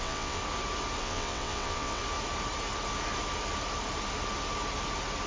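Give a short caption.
Pickup truck engine idling steadily under an open hood, with a steady high whine over the even running noise. The engine is being left to run to recharge the battery.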